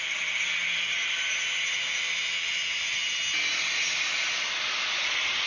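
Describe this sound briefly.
Corded angle grinder cutting through metal tile-edge trim.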